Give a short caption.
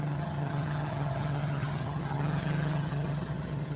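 A motor vehicle engine running steadily.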